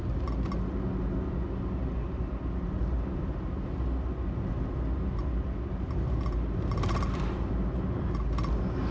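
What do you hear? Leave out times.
Steady low road and engine noise of a car driving along, heard from inside the cabin.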